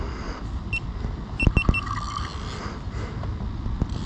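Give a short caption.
Fishing reel's drag clicking in short high pips as a hooked catfish takes line from the bent rod.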